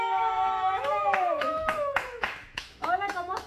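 Several voices holding one long cheering note together, then a quick run of hand claps, about four a second, for roughly two seconds while a voice trails down in pitch.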